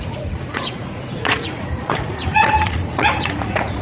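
Rubber flip-flops slapping on concrete with each walking step, a sharp slap about every half second or so.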